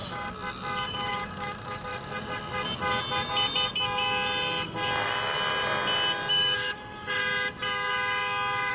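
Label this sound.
motorcycle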